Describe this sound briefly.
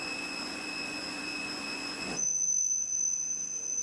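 An automated beam drilling and sawing line with a robot unloader running its cycle: a steady mechanical whine with a low hum and several high constant tones.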